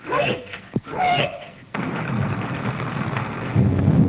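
Two shrill screamed cries in a woman's voice, each about half a second long, on an old 1930s film soundtrack. About two seconds in they give way to a steady hiss of rain and storm.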